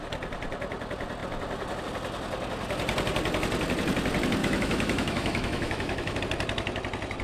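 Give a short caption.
Vintage diesel tractor approaching and driving past, its engine running with a rapid, even exhaust beat that grows louder as it nears and passes.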